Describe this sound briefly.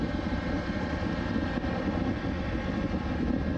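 2020 BMW S1000XR's inline-four engine running steadily at cruising speed, mixed with the rush of wind.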